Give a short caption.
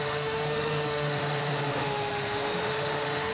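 Electric random orbital sander running steadily with a cloth polishing pad, buffing polish paste on a motorcycle exhaust pipe: a steady motor whine over a light rubbing hiss, its pitch drifting slightly up and down.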